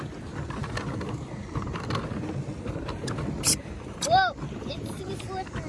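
A pedal boat under way on a lake: steady low rushing noise from water churned by the pedalled paddle wheel and wind on the microphone. A short vocal exclamation comes about four seconds in.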